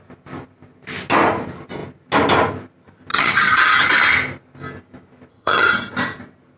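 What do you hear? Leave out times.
A steel ladle clatters and scrapes against a stainless steel cooking pot and its steel lid in short bursts.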